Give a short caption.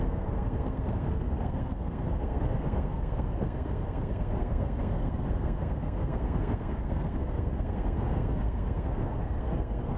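Steady wind rush and road noise from a convertible cruising at highway speed with its top down, with a faint engine hum that slowly rises in pitch several times.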